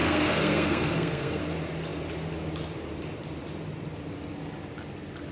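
A low, steady motor hum that fades away over the first few seconds, with a few faint clicks later on.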